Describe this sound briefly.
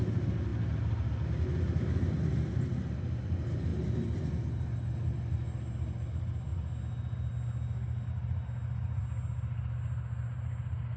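Coal train hopper wagons rolling along the rails.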